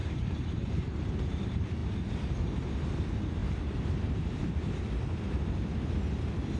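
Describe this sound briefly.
A freight train's hopper cars rolling past at close range: a steady, loud rumble of steel wheels on the rails.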